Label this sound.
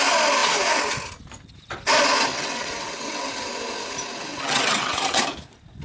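electric motor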